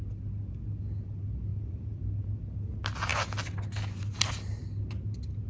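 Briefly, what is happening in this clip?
A page of a paper instruction booklet being turned.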